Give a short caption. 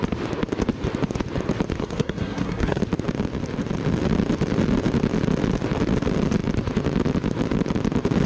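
Dense fireworks barrage.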